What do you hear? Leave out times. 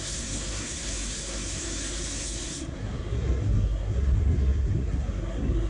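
Compressed-air paint spray gun hissing in three long bursts as it is triggered on and off, coating a car body. A steady low rumble runs underneath the whole time and swells a few times.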